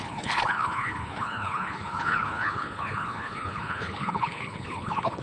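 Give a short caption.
A chorus of animal calls from several callers: overlapping short chirps and quick rattling trills.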